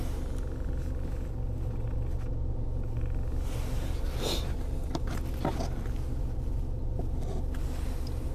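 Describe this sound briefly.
Steady low hum inside a car cabin, with a few faint rustles and scrapes as a paper food cup and bag are handled.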